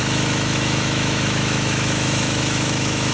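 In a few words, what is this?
pressure washer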